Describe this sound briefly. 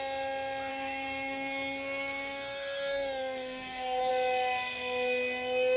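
Electric motor and propeller of a small RC foam model jet in flight: a steady whine with many overtones.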